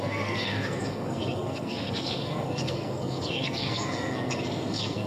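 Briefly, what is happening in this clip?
Many small birds chirping and singing over a steady background hiss, like an outdoor birdsong ambience.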